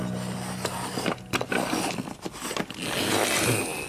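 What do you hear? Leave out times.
Plastic wheels of a toy cement mixer truck rolling and scraping as it is pushed back and forth over a hard floor, the noise swelling and fading unevenly.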